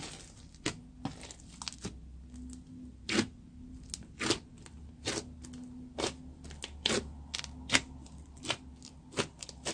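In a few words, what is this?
slime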